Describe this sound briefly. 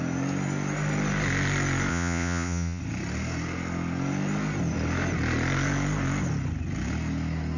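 650 quad bike engine revving up and down as it spins tight circles on loose dirt.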